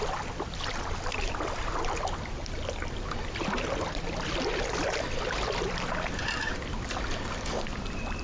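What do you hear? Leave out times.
Small waves lapping at a rocky riverbank, with faint scattered knocks and rustles of rod and reel handling while a fish is fought.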